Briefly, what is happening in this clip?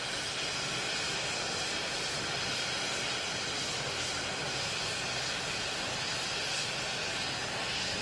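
Turbine helicopter running on the ground with its rotors turning: a steady rush of rotor and engine noise with a faint whine, holding level.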